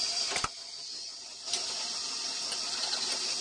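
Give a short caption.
Horizontal metal-cutting band saw running and cutting through a flat steel bar.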